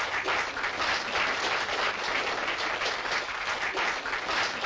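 An audience applauding steadily, dying away near the end, over a low steady hum.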